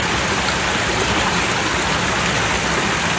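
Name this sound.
stream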